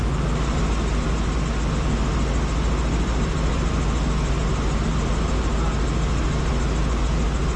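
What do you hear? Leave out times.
Helicopter in flight: a loud, steady drone with a deep, even hum underneath.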